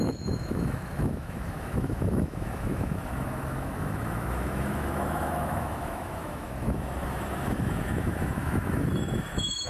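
Freight train of enclosed autorack cars rolling past: a steady rumble of steel wheels on rail, with irregular knocks and clatter.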